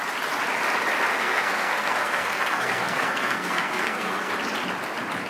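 Audience applauding: a steady round of clapping that starts just after the beginning and tapers off slightly near the end.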